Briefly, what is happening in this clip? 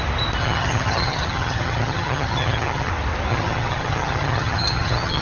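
Outdoor woodland ambience: a steady low rumble with scattered short bird chirps throughout.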